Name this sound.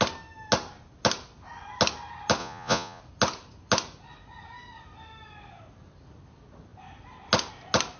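airsoft pistol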